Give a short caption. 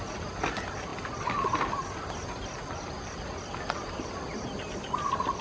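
Rural outdoor ambience.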